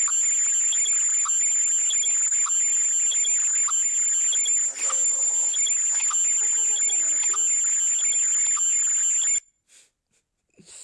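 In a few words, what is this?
noise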